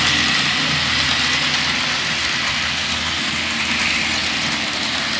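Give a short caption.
Model train running on a layout: a steady whirr from the locomotive's small electric motor and the wheels rolling on the track.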